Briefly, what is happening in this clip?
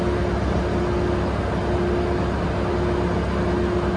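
Coaster commuter train standing at the platform with its diesel locomotive idling: a steady rumble with a constant hum.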